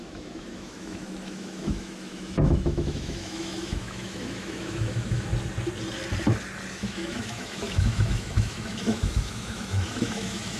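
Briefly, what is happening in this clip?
Kitchen faucet running into a stainless steel sink, the water pouring down the drain to flush the drain line after its grease blockage was cleared.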